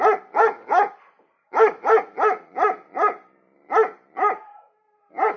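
A dog barking: a run of four quick barks, then five, then two, then a single bark near the end.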